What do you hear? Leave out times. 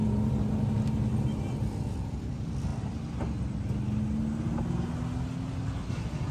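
A motor running.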